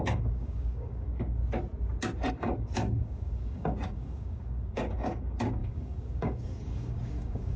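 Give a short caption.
Irregular metal clicks and clinks of a socket wrench working on the hood hinge bolts.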